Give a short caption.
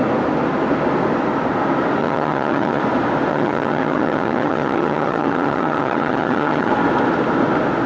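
Car driving along a city street, heard from inside the cabin: steady engine and tyre noise.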